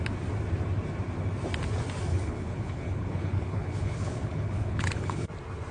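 Car driving along a snow-covered road, heard from inside the cabin: a steady low engine and tyre rumble, with scattered light ticks and a brief clatter about four and a half seconds in.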